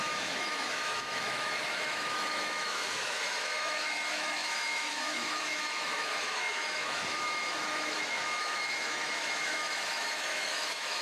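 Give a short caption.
DeWalt DCBL720P1 20-volt brushless cordless handheld leaf blower running at full speed: a high, steady whine over loud rushing air.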